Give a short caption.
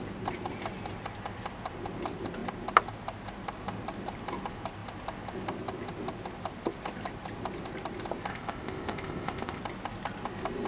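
Badgers and foxes feeding on scattered food, heard faintly as a rapid, continuous run of small crisp crunching clicks from chewing.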